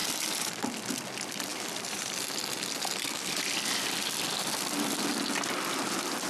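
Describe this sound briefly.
Egg-bread stall at work: several bursts of hissing and sizzling from the griddle, with sharp metal clicks and knocks from the egg-bread machine's molds throughout.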